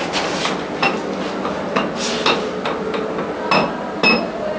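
Clicks and taps on the stainless-steel operating panel of an SMW elevator car as a finger presses the UPP button, the two loudest clicks half a second apart near the end, each with a short ringing tone.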